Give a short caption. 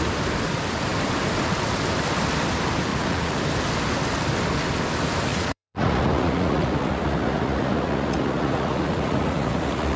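Steady rush of river water churning over and around boulders in a shallow rapid.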